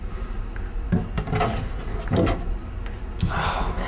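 A few sharp knocks and clicks of a kitchen cupboard door being opened, the loudest about halfway through, followed by a short soft rustle near the end.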